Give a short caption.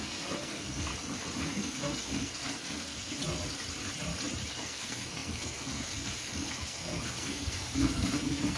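Two-month-old fattener pigs eating wet feed from a trough: steady wet slurping and chomping.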